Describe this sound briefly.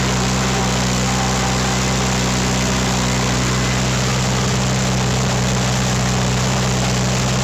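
Tractor engine running steadily while driving a rotary hay tedder through cut hay.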